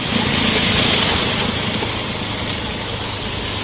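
Motor scooter running at a steady cruise: a constant low engine hum under a continuous rush of wind and road noise.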